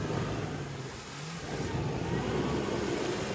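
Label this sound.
SUV engine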